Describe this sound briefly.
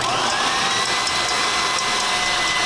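KitchenAid Artisan stand mixer with its wire whip beating egg whites: after a few clicks and a knock.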